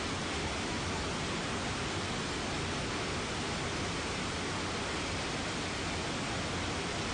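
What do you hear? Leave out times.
Large waterfall in spate, a heavy flow of muddy water pouring over boulders: a loud, steady rush of falling water.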